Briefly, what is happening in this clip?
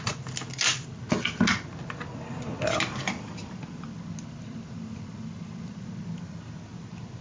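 Tape runner being pressed and drawn along a paper strip on chipboard, with scattered clicks, taps and light rustles of card and paper being handled.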